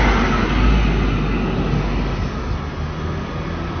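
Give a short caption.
Diesel transit bus (Gillig Phantom) idling with a steady low rumble.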